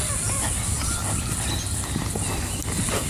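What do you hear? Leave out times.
Horse trotting on a sand arena.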